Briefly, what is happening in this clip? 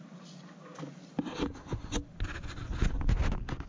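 Hands handling a Bell 4Forty bike helmet.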